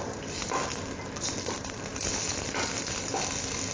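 Red onion and strips of guanciale frying faintly in oil and rendered pork fat in a stainless steel pot, stirred with a wooden spoon that scrapes and knocks against the pot a few times. The sizzle grows a little louder about halfway through.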